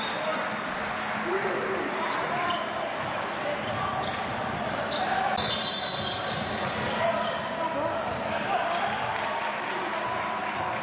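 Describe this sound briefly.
Live basketball game sound echoing in a gym: a basketball bouncing on a hardwood court, sneakers giving short high squeaks, and indistinct shouts and chatter from players and onlookers.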